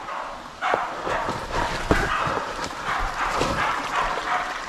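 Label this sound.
dog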